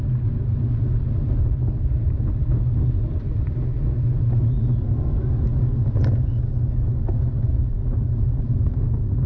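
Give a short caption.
Continuous loud low rumble with scattered short clicks and knocks.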